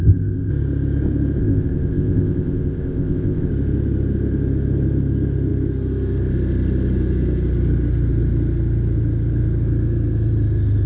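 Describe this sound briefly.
Can-Am Commander side-by-side's engine running steadily at cruising speed on a gravel trail, heard from the cab.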